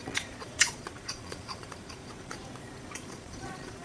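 Close-miked chewing of a mouthful of food: soft wet mouth clicks with a few sharp crackles, the loudest a little under a second in.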